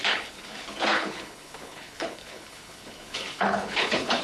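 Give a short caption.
Household handling noises: a few separate knocks.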